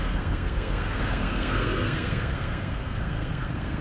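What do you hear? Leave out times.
Street ambience: a steady low rumble of cars and motorbikes on the beachfront road, swelling several times as vehicles pass, with people's voices in the background.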